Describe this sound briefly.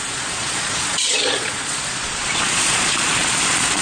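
A metal spoon stirs and scrapes chicken in coconut-milk gravy in a wok, with a run of sharp clinks over a soft simmer.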